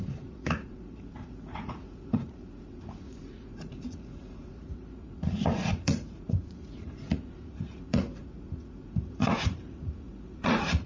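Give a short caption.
Kitchen knife cutting russet potatoes on a wooden cutting board, with irregular knocks of the blade and potato pieces against the board.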